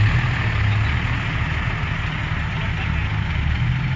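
Heavy diesel engine of earthmoving machinery running steadily with a low hum.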